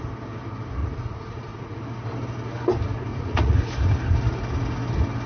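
Metal parts of a small gasoline engine being handled as its crankcase side cover is seated by hand: a sharp click about two and a half seconds in and a few dull knocks just after, over a steady low hum.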